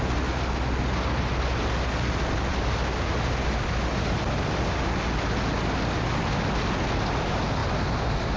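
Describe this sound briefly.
Steady rush of wind on an outside-mounted camera, with the low drone of an amphibious Cessna 172's engine and propeller underneath, during the final approach and landing on a paved runway.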